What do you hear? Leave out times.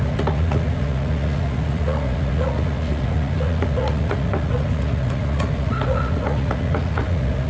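A wooden spoon stirring and mashing thick mashed potato in an aluminium pot, with irregular knocks and clicks as the spoon strikes the pot's side, over a steady low hum.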